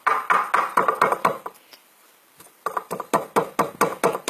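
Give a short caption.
A pestle pounding animal fat and oil in a mortar, working them together into sivo, a tallow grease for oars.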